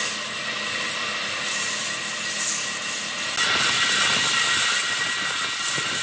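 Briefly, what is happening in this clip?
Wood lathe running with a steady hiss and a thin whine as the spinning workpiece is worked.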